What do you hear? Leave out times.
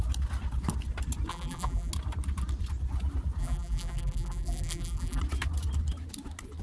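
Light clicks, taps and scrapes of a water pump motor's metal housing, end cover and fan being handled and fitted together on a tabletop.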